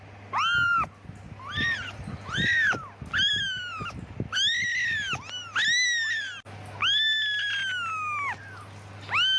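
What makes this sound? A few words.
kitten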